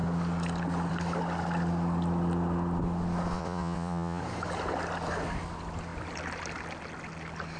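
Kayak paddling on a lake: small paddle splashes and drips over lapping water. Under it runs a steady low hum that weakens about halfway through.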